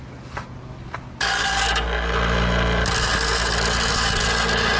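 Delta bench grinder starting suddenly about one and a half seconds in and running steadily, with a small metal part held in pliers being ground against the wheel.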